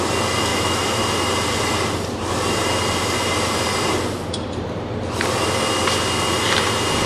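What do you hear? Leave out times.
A machine with an electric motor running steadily: a strong low hum under a rushing noise, with a faint high whine that comes and goes several times.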